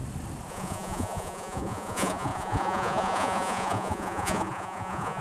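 The hood of a PT Cruiser is being shut: two sharp knocks about two seconds apart as it is lowered and pressed down to latch. Behind them is a steady roadside rumble that swells in the middle.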